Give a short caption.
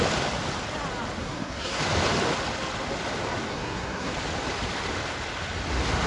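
Surf washing onto the beach, swelling and easing, with wind buffeting the microphone.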